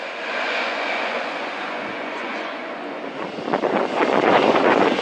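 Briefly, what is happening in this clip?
Jet engines of a Boeing 767-300ER landing.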